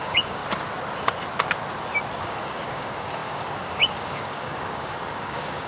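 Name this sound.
bird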